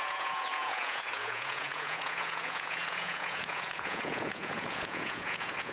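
Crowd of spectators applauding, a dense, steady clapping.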